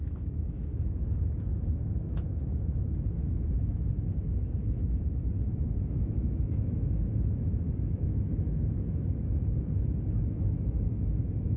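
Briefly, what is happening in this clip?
Airbus A320 cabin noise during landing.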